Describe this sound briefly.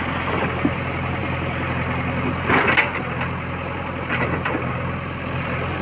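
JCB backhoe loader's diesel engine running steadily under the digging work, with several sharp knocks and scrapes as the bucket bites into earth and stones.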